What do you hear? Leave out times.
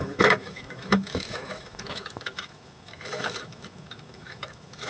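Clear plastic compartment box being handled.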